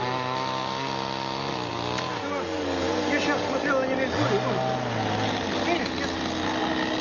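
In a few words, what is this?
engine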